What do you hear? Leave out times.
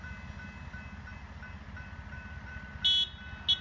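Grade-crossing warning bell ringing steadily as the crossing signals activate.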